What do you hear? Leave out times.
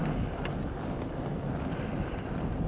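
Wind buffeting the microphone of a bicycle-mounted camera while riding, over the rumble of tyres on the trail and rough ground, with a few short rattling knocks now and then.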